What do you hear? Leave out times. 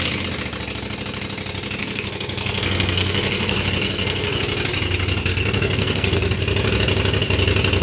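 Straight-piped Polaris RZR Turbo S engine starting and running, with a high whine that slowly falls in pitch.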